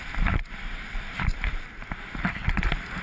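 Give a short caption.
Skis hissing and scraping over snow, with irregular knocks and thumps on a skier-worn point-of-view camera.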